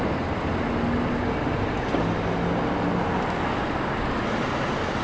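Steady rushing outdoor background noise, with a few faint, brief low hums.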